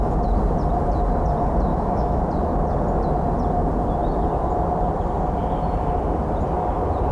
landing a380 at dus
zoom h6 msh6 mic